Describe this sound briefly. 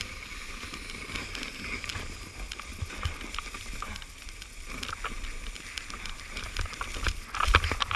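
Plastic sled sliding fast over snow: a steady scraping hiss.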